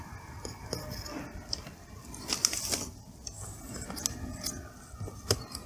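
Hands handling a laptop's plastic screen lid and its metal hinge bracket, making scattered small clicks and scrapes.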